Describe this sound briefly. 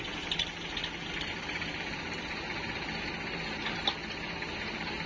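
Diesel engines of a JCB 3DX backhoe loader and a Sonalika DI 50 tractor running steadily while the backhoe loads soil.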